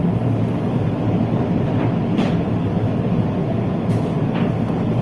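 A commercial kitchen's extractor hood fan running with a steady drone, with a few short clicks over it.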